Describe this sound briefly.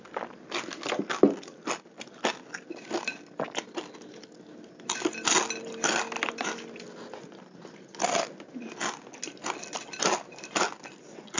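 Close-miked crunching and chewing of crispy fried macaroni snack, sharp irregular crunches coming in quick runs as mouthfuls are bitten and chewed.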